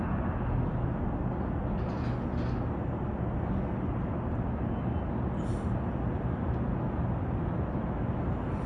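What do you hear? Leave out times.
Steady low rumble of outdoor city background noise, such as distant traffic, with a few faint ticks.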